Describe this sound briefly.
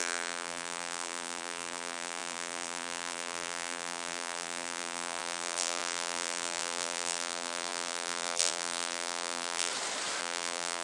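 Snowmelt mountain stream running steadily, a constant rush of water, with a few faint knocks.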